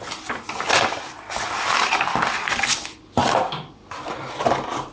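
Glossy paper maps and cardboard being handled: a folded map crinkles and rustles as it is laid into a cardboard game box. There is a sharp tap at the start and another about a second in, and a knock at about three and a half seconds.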